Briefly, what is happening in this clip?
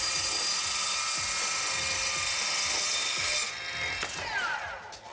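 Brushless chop saw running with a high, steady whine as its blade cuts a wooden board.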